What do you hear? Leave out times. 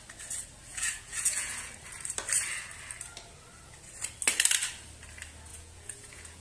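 Small plastic toy vehicles being handled and moved on a table: scattered clicks, taps and plastic rattles.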